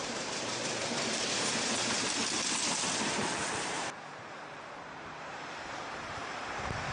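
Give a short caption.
Road and wind noise from a moving vehicle in traffic.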